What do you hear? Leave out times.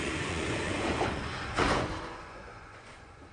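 Kintetsu 1430-series train's sliding doors closing.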